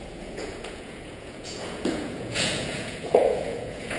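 Footsteps and shuffling on a gritty concrete floor, with a few sharp knocks in the second half, the loudest about three seconds in.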